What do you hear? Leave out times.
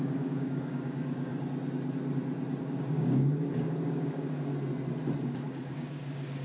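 Ford Mustang 3.8-litre V6 idling just after start-up.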